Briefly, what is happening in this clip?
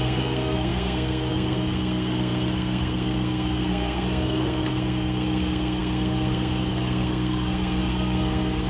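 Kubota KX080-4 excavator's diesel engine running steadily while the boom and arm are moved hydraulically, the engine note swelling and easing slightly under load.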